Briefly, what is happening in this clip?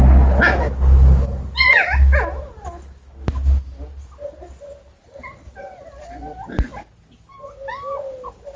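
Puppies whimpering and yipping in short high calls that bend up and down as they play-fight.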